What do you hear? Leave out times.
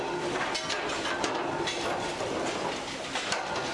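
Car tyres rolling over loose wooden planks laid across the rails of an old railway bridge, the boards clattering and knocking without a break.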